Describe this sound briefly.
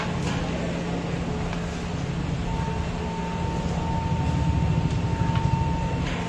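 A steady low machine hum, like a fan or air-conditioning unit running.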